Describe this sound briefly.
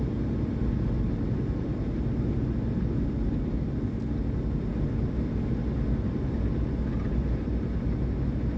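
Tractor-trailer truck driving at a steady speed: a continuous low diesel engine drone with a constant hum, mixed with road noise.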